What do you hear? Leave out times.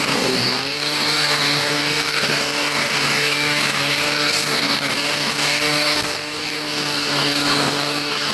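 Electric angle grinder, rigged on a pole as a grass trimmer, running at full speed and cutting through grass and weeds: a steady high motor whine over a hiss of chopped grass.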